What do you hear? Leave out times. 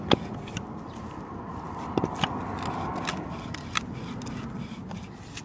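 Hand auger drill bit boring into a wooden log, turned by hand.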